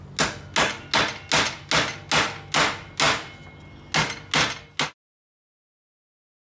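Hammer striking 1¼-inch nails into a plywood birdhouse panel: about a dozen sharp blows, two or three a second, with a brief pause near four seconds. The sound cuts off to silence about five seconds in.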